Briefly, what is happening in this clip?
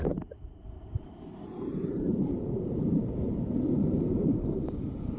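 Whitewater rapids rushing and crashing around a kayak, with water splashing over the boat and onto the microphone.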